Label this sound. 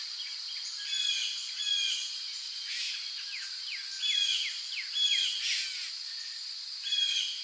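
birds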